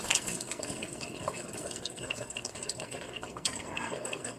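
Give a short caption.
Wet blanched spinach being stirred in a stainless mesh strainer in cold water, with small splashes and drips.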